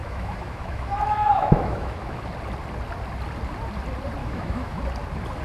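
Shallow creek water flowing steadily over stones. About one and a half seconds in, a short pitched sound that dips at its end stands out, ending in a knock.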